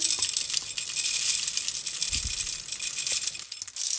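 Whole roasted coffee beans poured into the metal cup of a coffee grinder: a dense, continuous clatter of beans landing, which stops shortly before the end. There is one low thud about halfway through.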